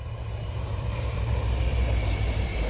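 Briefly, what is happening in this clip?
Irish Rail 071 class diesel locomotive passing with a continuous welded rail train.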